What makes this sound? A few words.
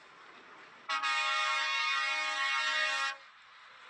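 air horn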